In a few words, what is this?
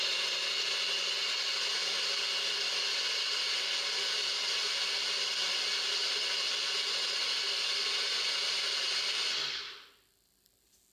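blender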